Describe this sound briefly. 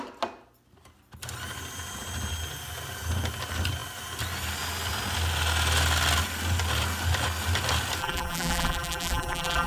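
A few sharp knocks.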